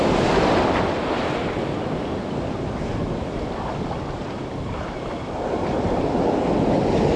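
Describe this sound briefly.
Ocean surf washing in and out around the wader, with wind buffeting the microphone.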